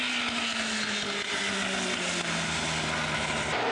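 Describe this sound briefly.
Formula 5000 single-seater race cars' V8 engines at racing speed, one car after another, the pitch climbing through the gears and falling away as each car passes.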